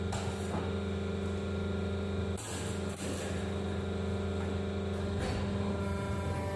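A 100-ton hydraulic press brake's pump motor running with a steady hum, with scattered metallic knocks and clanks as steel sheet is worked at the dies.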